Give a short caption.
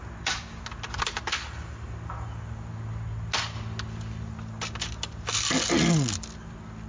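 Airsoft gun firing single shots.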